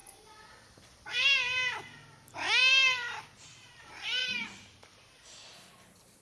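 Domestic cat meowing three times, each meow rising then falling in pitch, the middle one the loudest: a hungry cat crying for food.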